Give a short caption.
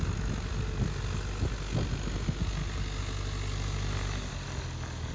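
Propeller aircraft engine drone.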